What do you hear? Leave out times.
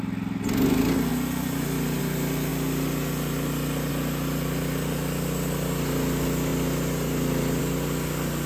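Kohler gas engine of a Wood-Mizer LX55 portable band sawmill running steadily and driving the band blade, which is sawing eastern red cedar.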